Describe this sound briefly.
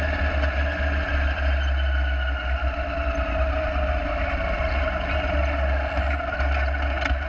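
Motorcycle engine running steadily at road speed, under a heavy low rumble of wind on the microphone.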